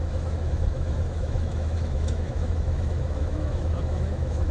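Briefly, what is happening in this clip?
Tatra 815 6x6 truck's diesel engine running steadily at low speed as the truck crawls across a steep off-road slope, with crowd chatter throughout.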